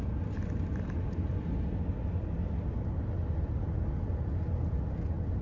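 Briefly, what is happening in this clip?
Cab noise of a camper van cruising on a motorway at about 100 km/h: a steady engine drone mixed with tyre and road noise.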